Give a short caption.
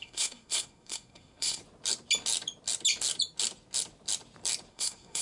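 Small hand ratchet wrench clicking as it is worked back and forth on the bolt of a cordless trimmer's guard clamp. A few separate knocks come first.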